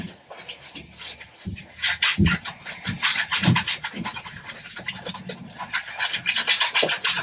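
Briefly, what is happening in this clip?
Paintbrush scrubbing acrylic paint onto canvas.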